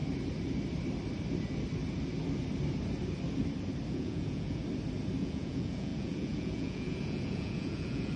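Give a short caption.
Jet airliner cabin noise in the climb after take-off: a steady low rumble of the engines and rushing air.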